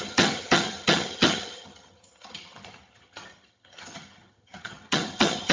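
Hammer blows on a satellite dish's LNB feed arm clamped in a bench vise, knocking the housing open. Sharp strikes come in two quick runs of about four a second, with a pause of about three seconds between them.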